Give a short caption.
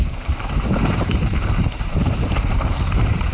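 Wind buffeting the microphone, a loud rumbling noise that rises and falls with the gusts.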